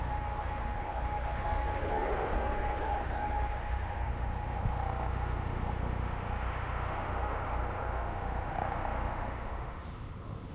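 ATR 72-600 twin-turboprop landing: its Pratt & Whitney PW127 engines and propellers make a steady rumble and hiss with a high, held whine as it touches down and rolls out. Small birds chirp a few times over it. About nine and a half seconds in, the sound drops and changes.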